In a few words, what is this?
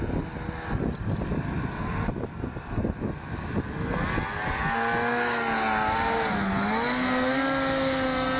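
snowmobile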